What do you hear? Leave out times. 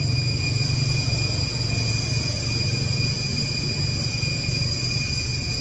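Steady, unbroken high-pitched drone of insects in the forest, over a low background rumble.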